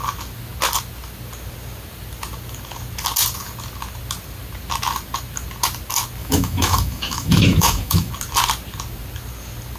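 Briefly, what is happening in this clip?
Plastic layers of a 5x5 dodecahedron twisty puzzle (a Gigaminx) clicking as they are turned by hand: faint, scattered clicks.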